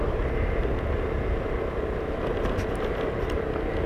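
Steady engine hum and tyre noise from a vehicle travelling along an old, patched asphalt road.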